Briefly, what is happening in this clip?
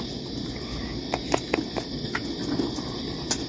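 Steady chirping of crickets.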